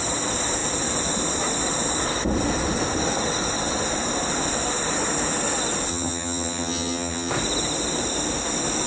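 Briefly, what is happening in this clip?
Distant aerial firework shells bursting about 3 km away.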